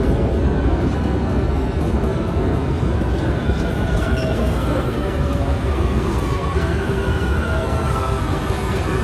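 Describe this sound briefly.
Electric metro train pulling into an underground station platform: a steady heavy rumble of wheels on rails, with electric motor whines that slide slowly down in pitch as the train slows.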